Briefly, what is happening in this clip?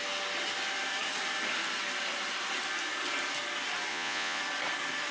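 iRobot Roomba 770 robot vacuum running, a steady whirring hum with a whine of several steady tones.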